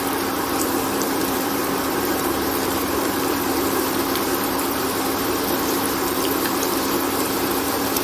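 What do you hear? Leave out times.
Gram-flour pakodas frying in hot oil in a kadhai: a steady sizzle and bubbling over a steady low hum.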